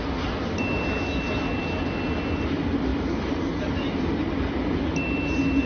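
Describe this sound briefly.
Metro train running, heard from inside the carriage as a steady low rumble and rail noise.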